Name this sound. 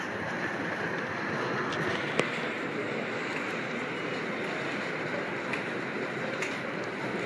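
traffic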